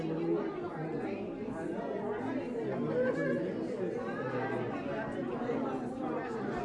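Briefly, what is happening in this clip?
Indistinct chatter of many people talking at once in a large room, voices overlapping without any single clear speaker.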